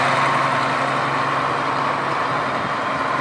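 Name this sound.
tractor engine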